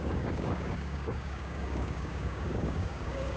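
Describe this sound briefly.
Wind rushing over the microphone of a moving scooter, with the scooter's road noise underneath as a steady low rumble.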